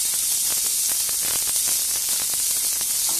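Green capsicum pieces and chopped garlic sizzling steadily in a little hot oil in a non-stick frying pan. Short scrapes and taps come from the wooden spatula stirring them.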